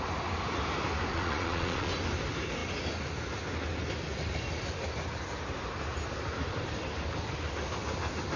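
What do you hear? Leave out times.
A freight train of empty railroad tank cars rolling past: a steady rumble of steel wheels on rail.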